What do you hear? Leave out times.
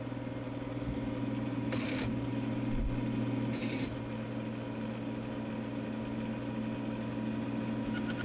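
Teletype Model 33 ASR teleprinter with its motor running steadily, typing and printing in scattered clusters of clicks.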